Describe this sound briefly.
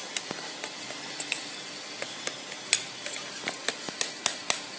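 A metal rod jabbing and knocking through packed foundry sand in a metal casting flask, breaking the mould away from a fresh casting.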